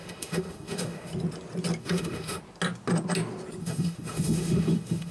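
Metal burner tube being worked into the tight-fitting burner port of a stainless steel propane melting furnace: scattered clicks, scrapes and small knocks of metal on metal, with a few sharper knocks in the middle.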